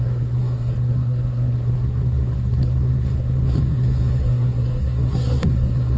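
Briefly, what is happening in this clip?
Citroën Traction Avant 15 Six's straight-six engine running steadily at low speed in slow traffic.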